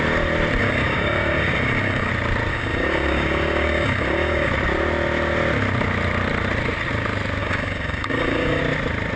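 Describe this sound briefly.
Dirt bike engine on a forest trail, heard from the rider's helmet, its revs rising and falling continuously with the throttle, under a rattle and scrape of the bike over the ground.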